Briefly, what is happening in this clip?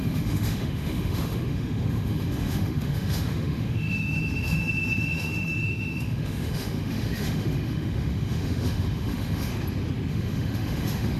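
Freight train of covered wagons rolling past close by: a steady rumble of steel wheels on rail with light clicks over the rail joints.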